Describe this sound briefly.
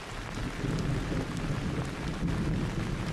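Steady rain falling on trees and foliage, an even hiss of drops.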